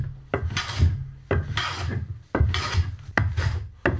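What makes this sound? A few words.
hand plane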